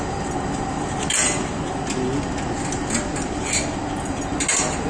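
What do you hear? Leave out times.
Scattered sharp metallic clicks and clinks from a worker climbing down the ladder of a steel tube scaffold tower. There are about five.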